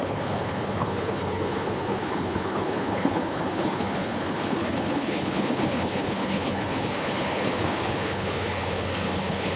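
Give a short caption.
Diesel-hauled freight train of hopper cars rolling past, with a steady rumble of wheels on rail and the locomotive's diesel engine running.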